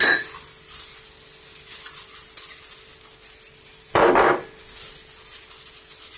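Brief clatters of a stainless-steel mixing bowl and glass dishes as sliced vegetables are tipped into the bowl: one short knock just after the start and a stronger double clatter about three and a half seconds in. A faint steady hum lies underneath.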